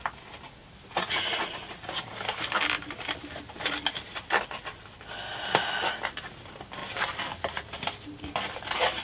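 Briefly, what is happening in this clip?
Hands handling a replica wand's display box: a scattered run of light clicks, taps and rubbing on the box, with breathy sounds in between.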